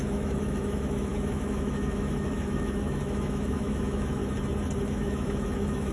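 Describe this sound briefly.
Helicopter engine and rotor running on the ground, heard from inside the cabin.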